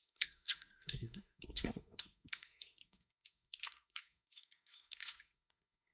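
Newborn kitten mouthing and suckling at a person's fingers: a run of small wet clicks and smacks, with soft handling thumps about one and one and a half seconds in. The end of a meow opens it.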